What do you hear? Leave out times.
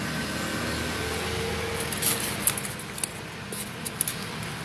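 Hand digging through damp potting soil in a planter box.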